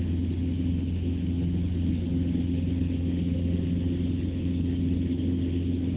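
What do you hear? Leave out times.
Cessna 150's four-cylinder Continental O-200 engine and propeller droning steadily at climb power, heard inside the cabin.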